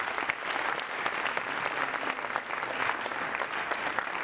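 Audience applauding, many hands clapping at once in a dense patter.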